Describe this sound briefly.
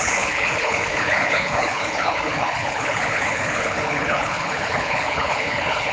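River water cascading over and between boulders: a steady, even rush of white water.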